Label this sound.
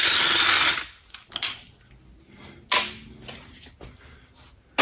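power driver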